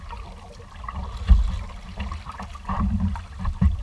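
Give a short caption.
Kayak being paddled on choppy water.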